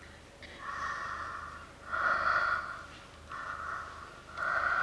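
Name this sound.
breathing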